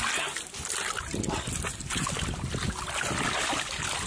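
Shallow muddy water splashing and sloshing in irregular bursts as hands grope and stir through it.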